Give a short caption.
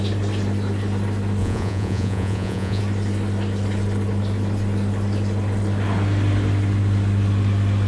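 Rex Input RL12X washing machine's drain pump running with a steady hum, emptying the water of the final rinse.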